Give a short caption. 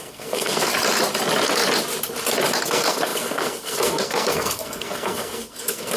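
Pull-cord recoil starter of a 4 hp Tecumseh mower engine being yanked several times, the engine whirring and rattling over without firing. It is a sign of no fuel reaching the plug, which the repairer suspects is a primer or carburettor fault.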